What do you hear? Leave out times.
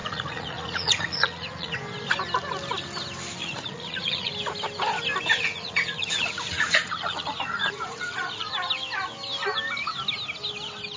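A flock of chickens, hens and half-grown chicks, clucking and calling as they crowd around to be hand-fed.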